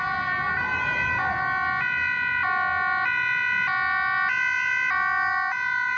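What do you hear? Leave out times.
Dutch ambulance two-tone siren, alternating steadily between a high and a low note, with traffic noise underneath.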